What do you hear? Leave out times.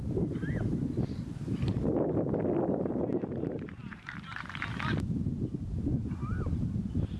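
Wind buffeting the camera microphone with a heavy rumble.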